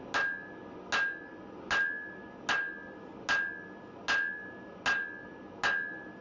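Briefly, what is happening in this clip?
Blacksmith's hand hammer forging a glowing block of wrought iron on an anvil.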